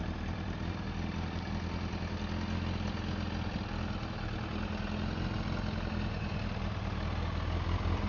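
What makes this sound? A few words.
motorcycle engine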